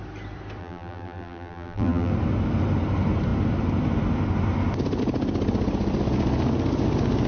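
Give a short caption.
Kamov Ka-52 attack helicopters running, their coaxial rotors beating steadily.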